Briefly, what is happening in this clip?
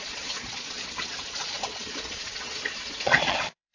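Small stream trickling and splashing down stepped rock ledges, a steady sound of running water.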